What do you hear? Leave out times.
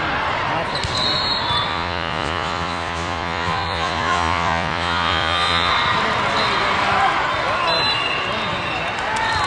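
Busy volleyball hall: a steady babble of many voices and spectators.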